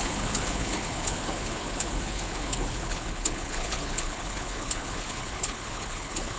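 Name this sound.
car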